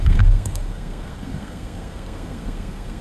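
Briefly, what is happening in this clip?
Sparse clicks of a computer mouse and keyboard.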